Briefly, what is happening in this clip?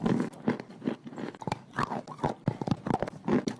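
Close-miked crunching and chewing of chalk: many crisp cracks and crunches in quick succession as pieces are bitten off and chewed.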